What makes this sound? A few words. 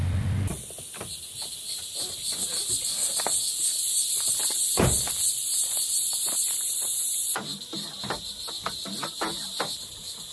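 insects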